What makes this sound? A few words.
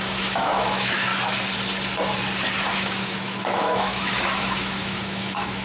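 frying chicken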